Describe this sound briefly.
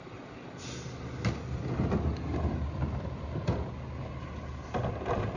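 Freightliner M2 garbage truck's diesel engine running.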